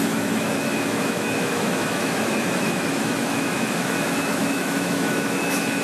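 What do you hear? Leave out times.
Steady industrial machinery noise on a factory floor: a constant loud drone with a thin high whine over it, and a few faint clicks.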